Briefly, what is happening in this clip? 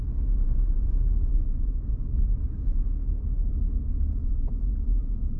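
Car driving on a snowy city street: a steady low rumble of engine and road noise.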